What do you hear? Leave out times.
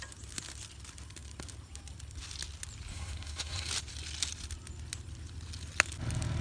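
Wood cooking fire crackling, with scattered sharp pops and clicks.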